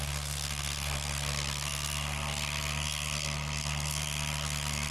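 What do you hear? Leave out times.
Antique farm tractor engine running under load, pulling a weight-transfer sled at a tractor pull. It holds a steady, even speed.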